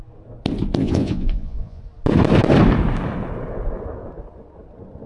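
A 500-gram fireworks cake firing: a few sharp pops about a second in, then a loud boom a little past two seconds in that rolls away over the next couple of seconds.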